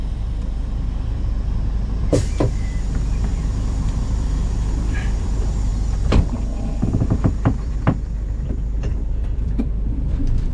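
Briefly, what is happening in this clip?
Motorhome engine running with a steady low rumble, with sharp knocks and rattles from the vehicle's fittings.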